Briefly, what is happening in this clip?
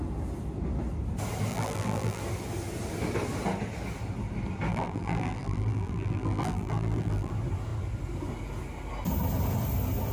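Executive-class passenger train coach running along the line: a steady rumble of the carriage, with the clickety-clack of wheels over the rail joints.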